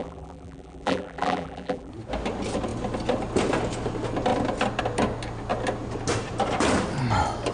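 Rapid metallic clicking and clinking of a ratchet wrench and socket working a spark plug out of a VW Beetle engine. A steady low hum comes in about two seconds in.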